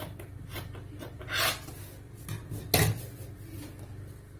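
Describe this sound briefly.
Scissors snipping through cotton fabric in a run of short crisp cuts.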